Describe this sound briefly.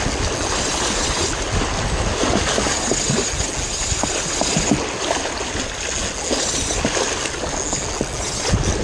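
Small sea waves lapping and sloshing against the rocks at the water's edge, a steady wash with a few small clicks.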